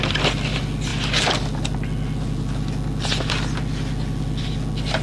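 Pages of a spiral-bound printed service manual being handled and turned, a few soft paper rustles, the largest about one and a half seconds in, over a steady low hum.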